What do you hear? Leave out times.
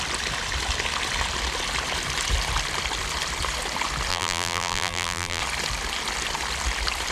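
Steady rush of running water, like a stream, going on without a break, with a few soft low thumps.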